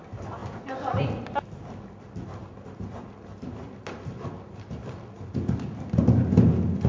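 Hoofbeats of a horse cantering on arena sand, coming as soft, irregular knocks that grow louder and denser near the end.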